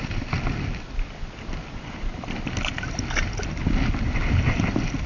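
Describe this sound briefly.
Water splashing and sloshing around an angler's hands and landing net as a brown trout is let go and swims off. There are a few sharp clicks and knocks.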